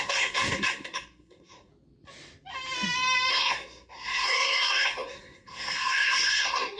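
A baby crying: short sobbing cries in the first second, then after a lull three long wails of about a second each, every one dropping in pitch at its end.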